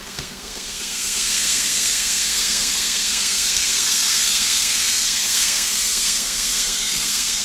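A steady hiss that comes up about half a second in and then holds evenly, over a faint low hum.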